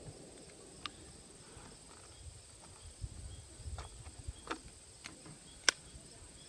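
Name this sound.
gunshot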